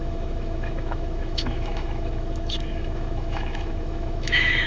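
A steady car hum heard from inside the cabin, with a few faint slurps of iced coffee sipped through a straw. Near the end comes a short appreciative moan.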